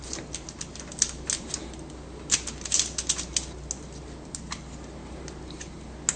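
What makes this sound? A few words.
cable connector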